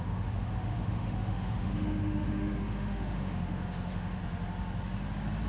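Hino J07C six-cylinder diesel engine of a dump truck running steadily at low revs as the truck rolls slowly along, rising a little in pitch near the end.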